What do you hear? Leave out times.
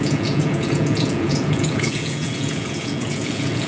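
Peeled hard-boiled eggs frying in hot oil in an aluminium kadai, with a steady sizzle.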